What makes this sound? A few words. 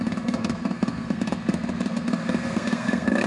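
model airplane engine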